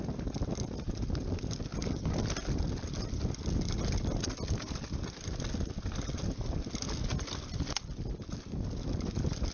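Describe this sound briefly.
Mountain bike riding fast down a loose rocky trail: the tyres crunch over stones and the bike rattles without a break.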